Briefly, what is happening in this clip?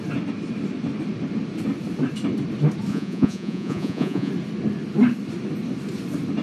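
Bombardier M7A electric commuter train running: a steady rumble of wheels on rail, with frequent irregular clicks and clacks and a faint steady hum that comes and goes.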